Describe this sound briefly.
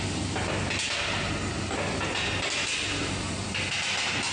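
Rib-rolling machine running with a steady hum while the thin stainless steel water-tank shell on its rollers clanks and rattles in irregular knocks, sometimes several in quick succession.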